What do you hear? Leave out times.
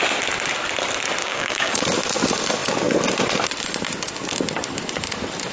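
Small campfire of dry twigs crackling with many irregular sharp pops, mixed with the rustle and scrape of dry sticks being handled and pushed into the flames.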